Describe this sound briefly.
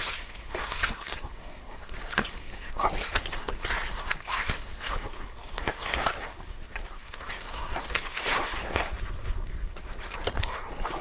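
Muddy water sloshing and splashing in repeated irregular strokes, as when hands scoop and churn a shallow mud pool.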